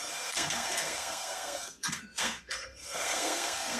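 Hands working on LED backlight strips on a TV's sheet-metal back panel: sharp clicks and taps, the loudest about two seconds in, between two stretches of steady hiss about two seconds long.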